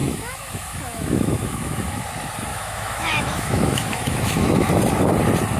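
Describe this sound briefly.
Indistinct voices of people close by.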